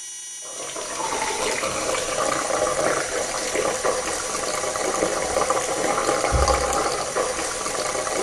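Bathroom sink tap running, water splashing into the basin as a man washes his face. It starts about half a second in and stops abruptly near the end.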